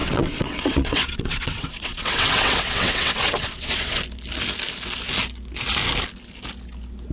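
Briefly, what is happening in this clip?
Packaging handled while a figurine is unpacked from its cardboard box.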